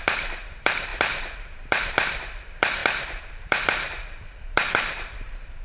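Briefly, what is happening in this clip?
Gunshots fired in quick pairs.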